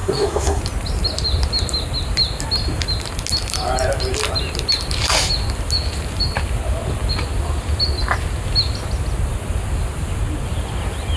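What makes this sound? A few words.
bird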